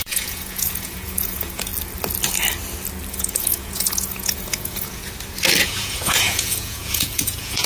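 Scattered small clicks, taps and wet scrapes of handling at a wet clay rock face with embedded stones, with one sharp knock about five and a half seconds in.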